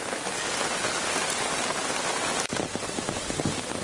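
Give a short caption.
Steady rain falling and pattering on surfaces.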